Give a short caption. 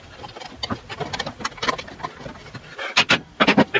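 Steel leaf-spring leaves and steel C-clamps clanking and clicking against each other on a wooden workbench as the restacked spring pack is clamped together, in irregular sharp knocks with louder clusters.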